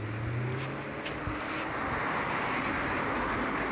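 A road vehicle's rushing noise growing steadily louder as it draws near, over a faint low hum.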